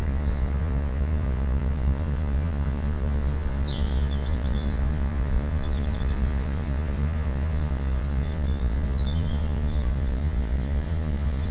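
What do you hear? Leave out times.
Steady low background rumble of a city riverside at night, even and unchanging, with a few faint, short, high falling chirps now and then.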